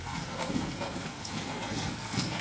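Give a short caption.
Hooves of a ridden Dutch Warmblood (KWPN) gelding trotting on the sand footing of an indoor arena.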